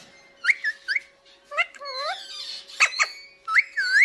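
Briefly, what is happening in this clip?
Alexandrine parakeet making a series of short whistled calls that bend up and down in pitch, with a few sharp clicks between them.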